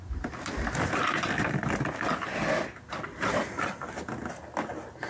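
Hands rummaging among small plastic toys and their packaging in a cardboard box: irregular rustling with light knocks and clicks, loudest about a second in.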